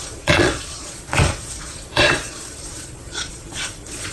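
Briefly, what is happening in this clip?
Two wooden spoons tossing cooked vermicelli noodles in a textured glass bowl.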